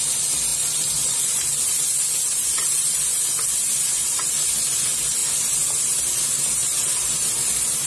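Chopped tomato, shallots and garlic sizzling in hot oil in a pan, with a few light scrapes of a wooden spatula stirring them. A steady low rumble runs underneath.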